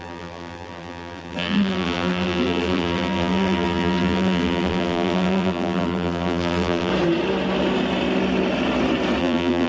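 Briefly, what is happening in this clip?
Handheld electric stick blender running steadily in a large stock pot, puréeing boiled sprats and sardines so that no bones are left.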